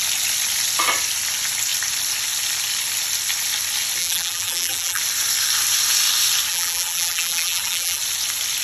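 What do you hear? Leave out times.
Marinated whole fish sizzling and spitting in hot oil in a frying pan, the sizzle starting suddenly as the fish goes into the oil.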